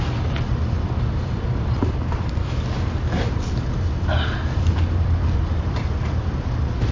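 Steady low rumble of wind buffeting the microphone, with a few faint knocks from the board bag and cardboard box being handled.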